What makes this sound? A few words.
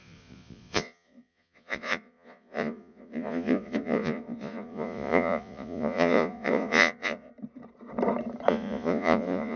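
rifle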